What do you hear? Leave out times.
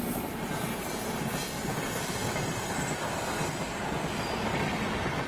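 Express passenger train hauled by a WAP-7 electric locomotive passing close at speed: a loud, steady rush of coach wheels on the rails with clickety-clack over the rail joints.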